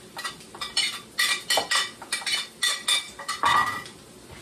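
Dishes and utensils clattering on a kitchen counter against a plate and a wooden cutting board: a run of irregular clicks, clinks and knocks that dies away about three and a half seconds in.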